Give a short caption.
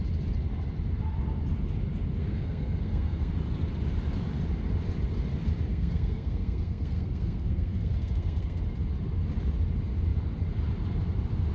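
Freight train of covered grain hopper cars rolling past close by: a steady, loud, low rumble of steel wheels on the rails.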